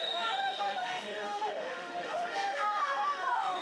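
Several voices shouting and calling over one another. A thin, steady high tone runs under them for the first second and a half, and starts again near the end.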